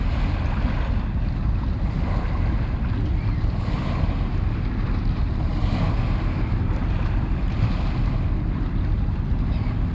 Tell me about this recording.
Norway, Oslo, Bygdoy, Sea, Waves, binaural